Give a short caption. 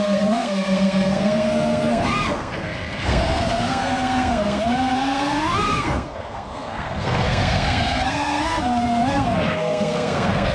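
An FPV racing quadcopter's brushless motors and propellers whining, heard from the onboard camera.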